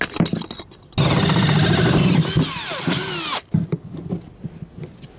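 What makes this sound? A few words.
power drill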